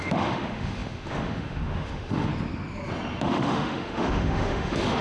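Padel rally: the ball struck by rackets and bouncing on the court, four sharp hits a second or two apart.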